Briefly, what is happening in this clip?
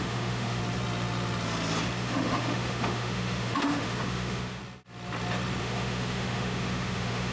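JCB 3CX backhoe loader's diesel engine running steadily, with a few sharp metallic clanks as the backhoe bucket works through rusted sheet-metal scrap.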